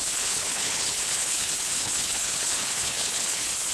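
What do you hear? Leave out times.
Loud, steady rush of airflow buffeting an action camera mounted outside a light aircraft in flight, an even hiss that is strongest in the treble.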